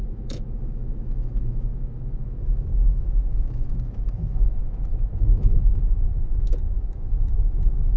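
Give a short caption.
Low, steady rumble of a moving car's engine and tyres, heard from inside the cabin, with a few brief clicks.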